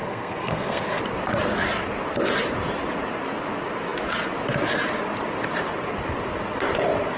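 Batter being scraped out of a bowl into a stainless steel pot with a spatula: several short, sharp clinks and knocks of the utensils against the pot's metal rim, spread over a steady background hiss.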